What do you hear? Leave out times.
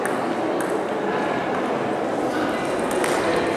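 A few sharp ticks of table tennis balls striking bats and tables, spaced irregularly, over steady background chatter and room noise in a sports hall.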